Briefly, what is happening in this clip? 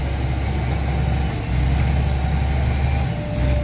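Diesel engine of a SANY SY215C hydraulic excavator running at a steady note.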